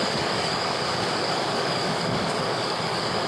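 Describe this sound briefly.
Steady rushing noise of wind on the microphone over moving river water, slowly fading.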